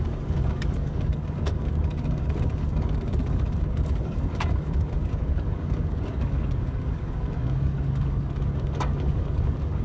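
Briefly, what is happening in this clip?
Jeep Cherokee XJ driving slowly over a rough, wet dirt road, heard from inside the cab. The engine drones steadily, its pitch stepping up and down, with a few sharp clicks or knocks along the way.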